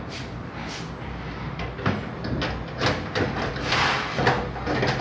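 Side panel of a VX Gaming PC tower being worked loose and slid off the case: a few light knocks, then a run of clanks with a brief scrape about three and a half seconds in.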